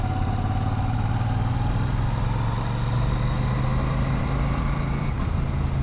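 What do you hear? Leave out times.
Royal Enfield Super Meteor 650's 648 cc parallel-twin engine and exhaust under way on the road.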